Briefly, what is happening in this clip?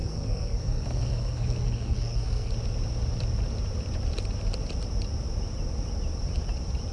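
A steady high-pitched insect trill, a chorus of crickets or katydids, over a low rumble.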